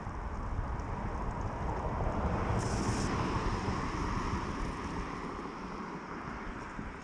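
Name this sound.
wind noise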